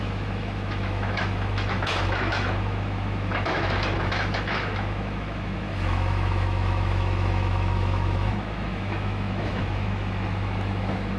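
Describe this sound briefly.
JCB backhoe loader's diesel engine running steadily, revving up under hydraulic load as the backhoe arm works.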